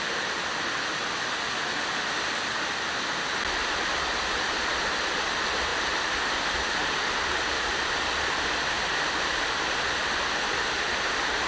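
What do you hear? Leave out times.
A river rushing steadily, a continuous even hiss of flowing water.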